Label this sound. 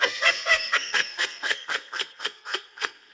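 laughter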